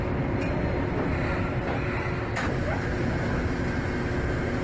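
Tokyo Toden Arakawa Line streetcar moving slowly, heard from inside the driver's cab: a steady low rumble of wheels and running gear with a faint steady hum. A few sharp clicks come through, the loudest about two and a half seconds in.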